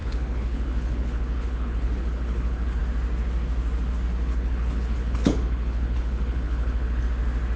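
Steady low background hum, with one sharp click, likely a trading card snapping, a little under five and a half seconds in.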